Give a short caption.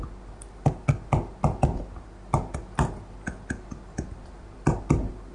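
Stylus tapping and clicking on a tablet screen during handwriting: faint, irregular clicks in quick runs, with a pause just before the last few.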